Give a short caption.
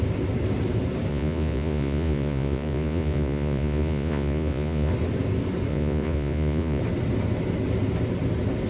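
Combine harvester running steadily as it harvests corn, heard from inside the cab: engine and threshing noise with a constant hum.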